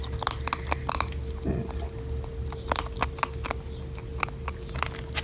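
Ferret crunching dry kibble: sharp, irregular crunches in small clusters, with pauses between them.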